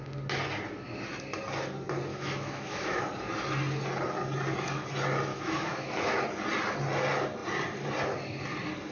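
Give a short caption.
Steel slotted spatula stirring and scraping semolina into simmering water in a non-stick kadai, a run of short rough scraping strokes as the semolina is added a little at a time and stirred so it does not form lumps.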